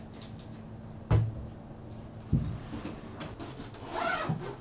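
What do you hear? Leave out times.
Objects being handled at a wooden desk: light rustling.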